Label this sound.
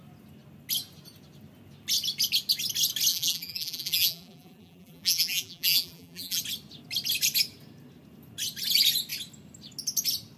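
lovebird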